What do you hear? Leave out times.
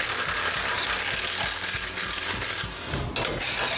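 Cordless DeWalt power driver with a socket running in short bursts.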